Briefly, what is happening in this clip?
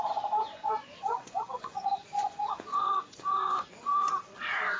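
White-breasted waterhen calling: a run of short clucking notes.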